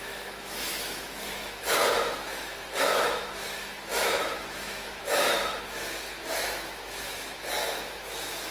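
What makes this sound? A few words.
breathing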